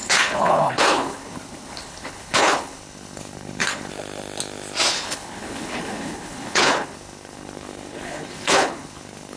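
A large stainless revolver fired shot by shot, six sharp reports at uneven gaps of about one to four seconds, with fainter pops between them.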